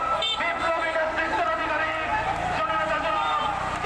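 A man's voice speaking continuously, with street traffic noise underneath.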